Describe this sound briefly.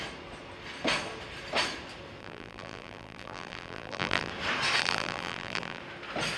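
Container wagons of a freight train rolling past, wheels clacking over rail joints, the strikes often coming in pairs, over steady rolling noise.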